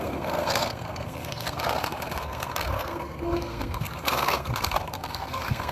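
Small plastic toy fire truck pushed by hand across a concrete floor, its plastic wheels rolling with a continuous fast rattling and grinding.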